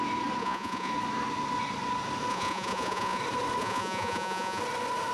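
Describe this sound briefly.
A CSX freight train passing close.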